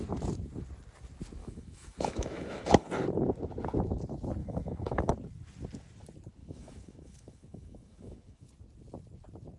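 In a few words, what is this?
snow crunching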